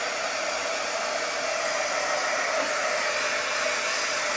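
Handheld hot-air dryer blowing steadily to dry wet paint on a craft piece, an even rushing hiss with a constant hum.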